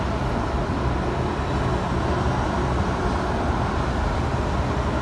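Steady low background noise, even throughout, with no distinct events.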